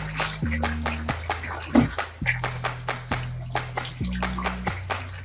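Thick egusi soup simmering in a pot, with frequent small irregular pops and wet stirring from a wooden spatula.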